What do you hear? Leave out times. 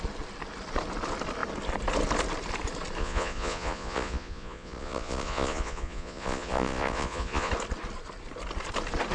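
Mountain bike running down a rough dirt trail: tyres over roots and stones and the bike rattling and clattering in quick, irregular knocks, over a steady low rumble of wind on the microphone.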